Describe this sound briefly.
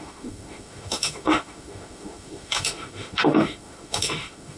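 Computer mouse clicking: about eight faint, short single clicks at irregular intervals.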